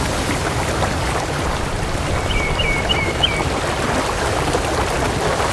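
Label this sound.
ocean ambience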